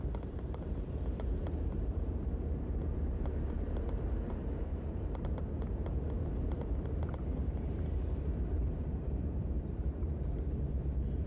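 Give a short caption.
Steady low engine and road rumble heard from inside a moving truck cab in traffic. A vehicle horn gives short toots.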